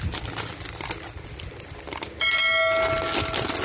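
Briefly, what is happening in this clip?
Clear plastic bags around miniature dolls crinkling in irregular rustles as they are handled.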